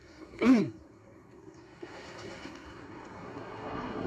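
Small waves washing over a pebble beach, the wash building steadily over the last couple of seconds. About half a second in, a short, loud sound falls in pitch.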